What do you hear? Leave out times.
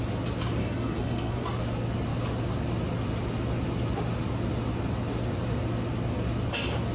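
A steady low hum with a few scattered light clicks and taps of small barber's tools being handled.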